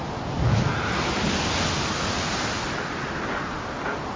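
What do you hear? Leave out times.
Stormy sea around a ship: a steady rush of wind and breaking waves.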